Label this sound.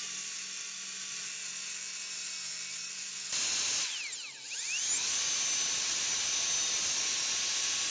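rotary tool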